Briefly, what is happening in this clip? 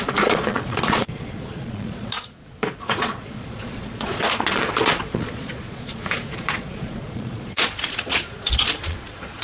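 Tea-bag sachets and chocolate wrappers crinkling and tearing, with sharp clicks and light clinks of chocolate pieces and dishes set down on a ceramic plate on a kitchen scale. The sounds come in irregular clusters.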